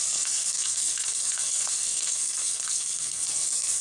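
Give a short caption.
Ground ginger-garlic paste sizzling in hot oil in a pan, stirred with a wooden spatula that scrapes the pan now and then.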